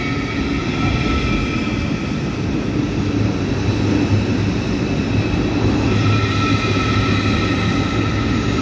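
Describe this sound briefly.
Deutsche Bahn ICE high-speed train rolling slowly along a station platform.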